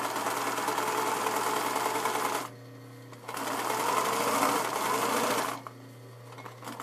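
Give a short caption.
Electric sewing machine stitching a seam in fabric in three runs.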